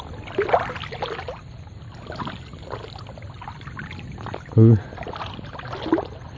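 Footsteps wading through shallow floodwater and wet marsh grass: irregular splashes and swishes.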